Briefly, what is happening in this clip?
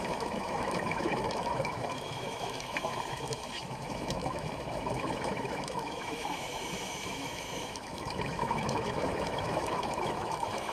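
Scuba breathing through a regulator underwater.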